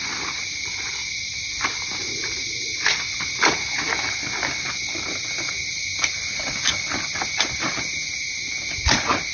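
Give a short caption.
Hand secateurs snipping through the stems of a leafy legume branch, chopping it into mulch: about ten sharp snips at uneven intervals, some quickly after another.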